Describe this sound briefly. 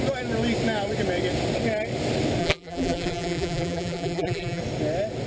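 Steady, loud rush of air over a glider's canopy, heard inside the cockpit in flight.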